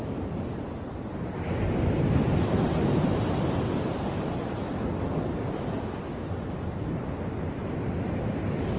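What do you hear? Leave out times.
Ocean surf.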